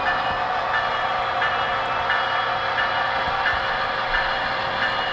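Diesel locomotive engine sound from the onboard Paragon3 sound decoder of a running N scale Broadway Limited SD70ACe, heard through its small speaker. The sound is a steady hum of several tones with a regular pulse about three times every two seconds.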